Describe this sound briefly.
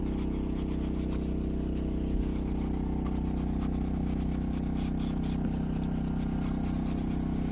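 An engine or motor running at one steady speed, its hum holding the same pitch, with light scratchy rubbing of a detailing brush scrubbing foamed cleaner on a plastic dashboard.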